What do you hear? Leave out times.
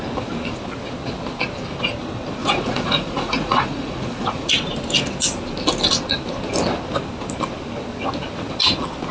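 A man chewing a mouthful of fried fish and rice, with scattered soft, irregular mouth smacks and clicks.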